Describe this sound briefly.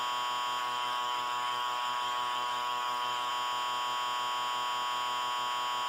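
Emergency Alert System two-tone attention signal, the loud, harsh alarm tone that precedes an emergency broadcast.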